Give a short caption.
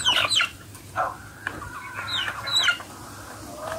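Young chickens calling faintly.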